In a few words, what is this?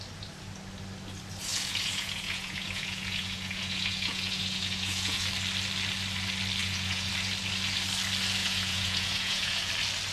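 frying food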